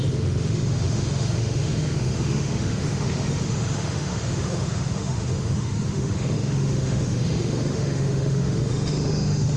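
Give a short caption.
A steady low engine drone runs throughout.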